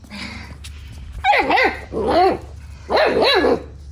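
Central Asian Shepherd puppy yapping: several high barks that rise and fall in pitch, in three or four quick groups starting about one and a half seconds in, after a few light clicks.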